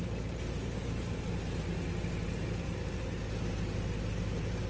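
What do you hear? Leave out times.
Kubota DC-105X rice combine harvester running under load, its diesel engine humming steadily while the header and thresher work through lodged, flattened rice.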